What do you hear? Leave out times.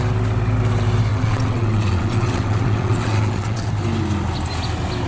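Dump truck's diesel engine running, its pitch rising and falling a little as it works.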